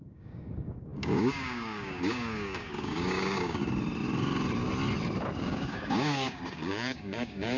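Honda CR250 dirt bike's single-cylinder two-stroke engine being revved, its pitch climbing and falling with each twist of the throttle, then a run of quick sharp rev blips near the end.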